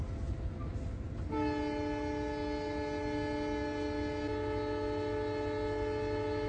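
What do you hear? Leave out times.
EMD GT46PAC (WDP4) diesel-electric locomotive's air horn, heard from inside the cab.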